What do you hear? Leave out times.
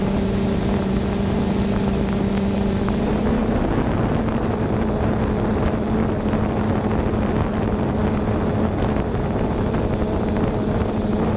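Quadcopter drone's propellers and motors humming steadily.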